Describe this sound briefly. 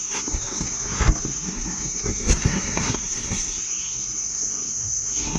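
Steady high-pitched chorus of summer insects.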